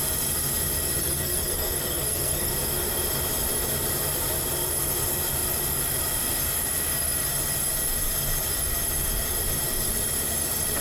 E Prentiss St, Iowa City, IA, USA - Midnight Walkers of the Quiet East Side
This recording was set on a front porch of a house in Iowa City on the queiter part of town at midnight. It captures some late-night people out and about in the city of Iowa City.